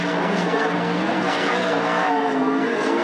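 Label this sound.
race car engine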